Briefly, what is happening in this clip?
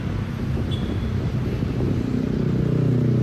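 City road traffic: engines running and vehicles passing.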